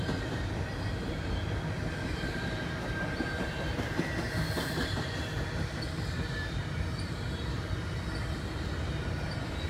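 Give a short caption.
Double-stack intermodal freight train rolling past.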